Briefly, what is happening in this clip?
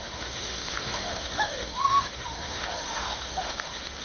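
Splash-pad fountain jets spraying and pattering down onto wet rubber ground, a steady rain-like hiss, with children's voices and shouts in the background.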